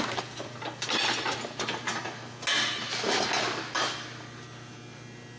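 Sheet of stone-coated metal flat stock rattling and scraping as it is slid and set into a top course bender, with two sharp metal clacks; the handling stops about three and a half seconds in.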